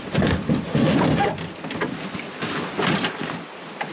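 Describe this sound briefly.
Gear being handled in an open hard-shell rooftop cargo box on a roof rack: an irregular run of knocks, clicks and rattles of plastic and metal.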